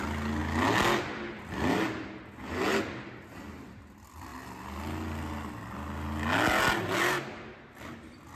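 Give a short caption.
Zombie monster truck's supercharged V8 revving hard again and again as it drives and jumps the dirt track.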